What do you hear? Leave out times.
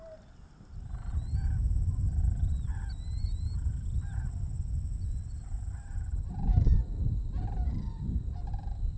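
A flock of sandhill cranes calling, many overlapping calls repeating throughout.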